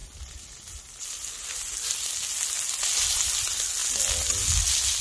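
Hanwoo beef sirloin slices sizzling on a hot stone grilling slab, the sizzle swelling louder about a second in and holding steady.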